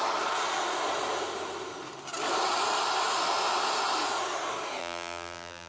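Corded Skil electric drill running at speed with a twist bit boring through a wooden plank. It stops briefly about two seconds in, then runs again and winds down near the end.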